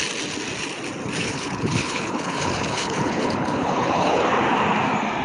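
A vehicle passing on a nearby road, its noise swelling through the second half, over a steady hiss of wind on the microphone.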